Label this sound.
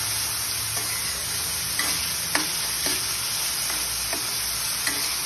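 frying onions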